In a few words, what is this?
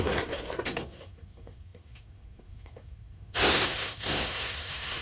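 plastic bag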